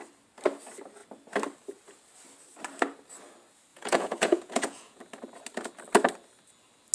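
Hard plastic toy parts clicking and knocking irregularly as a doll is handled in and around a plastic toy car, close to the microphone.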